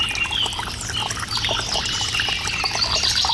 Beselich Niedertiefenbach, Ton - source of little creek
source of a little creek. unavoidable plane noise.